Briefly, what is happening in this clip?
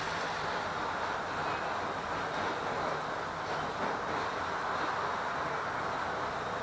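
Tram running along its track, a steady rumble of wheels on rails.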